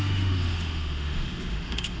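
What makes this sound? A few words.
vehicle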